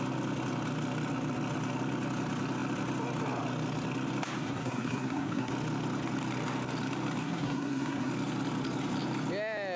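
Portable firefighting pump's engine running steadily and loudly, with a single sharp click about halfway through.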